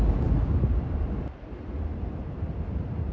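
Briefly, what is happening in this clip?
Outdoor rumble with wind buffeting the microphone.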